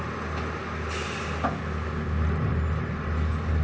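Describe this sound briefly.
Heavy diesel engines of a crawler bulldozer and dump trucks running steadily, the deep rumble swelling and easing as the dozer takes and sheds load pushing dirt.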